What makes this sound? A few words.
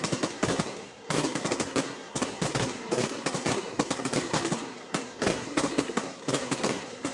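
firecrackers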